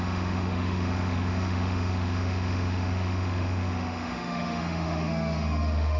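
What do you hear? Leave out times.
Emco Unimat SL lathe running steadily while turning a brass pulley, a constant motor hum.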